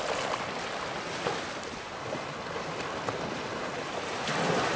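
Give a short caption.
Small waves breaking and washing up a sandy beach.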